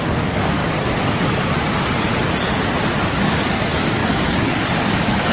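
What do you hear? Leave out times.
Steady rushing of a snowmelt mountain stream flowing over rocks.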